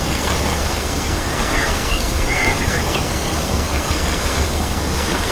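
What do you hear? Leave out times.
Lakeside outdoor ambience at dusk.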